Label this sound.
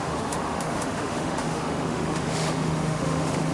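engine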